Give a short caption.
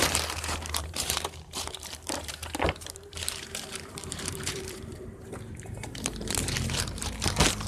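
Clear plastic bag crinkling and rustling in irregular bursts, over a low steady hum.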